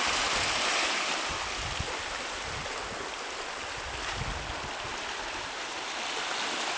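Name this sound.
ocean waves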